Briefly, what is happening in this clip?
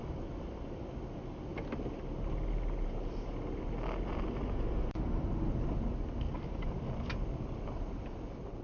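Car driving, heard from inside the cabin.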